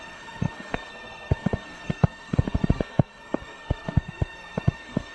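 Stylus tapping on a tablet screen during handwriting: a quick, irregular run of light taps, thickest in the middle, over a faint steady electrical whine.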